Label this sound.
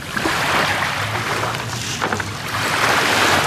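waves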